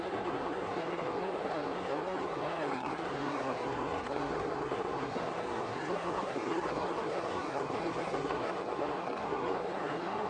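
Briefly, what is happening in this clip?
Suzuki Every kei van with Auto Gear Shift cruising steadily at expressway speed, heard inside the bare rear cargo area. Its 660 cc three-cylinder engine hums evenly under road and wind noise, with no gear change.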